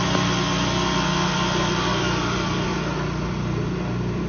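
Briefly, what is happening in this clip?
Van de Graaff generator's motor and belt running with a steady whir.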